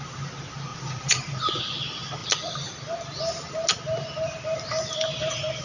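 Three sharp crunches, a little over a second apart, as teeth bite into a katmon fruit (Dillenia philippinensis).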